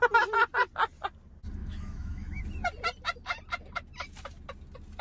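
A young boy giggling in quick short bursts, about five or six a second, half-stifled laughter mixed with crying. There are two runs of it, and a low rumble of car cabin noise comes in under it near the middle.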